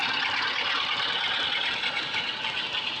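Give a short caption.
Sound-decoder recording of a Class 47 diesel's Sulzer engine, played through a small double iPhone speaker in an OO-gauge model locomotive: the engine runs under power with its pitch rising and falling, mixed with the model's wheels rattling on the track.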